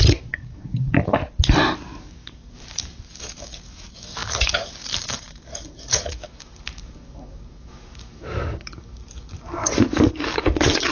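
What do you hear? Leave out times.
Close-miked eating sounds: chewing and biting into soft tofu and other pieces of a spicy stew, coming in irregular bursts of sharp mouth clicks with short pauses between.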